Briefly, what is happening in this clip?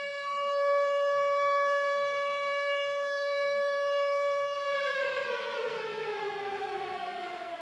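Air-raid siren wailing.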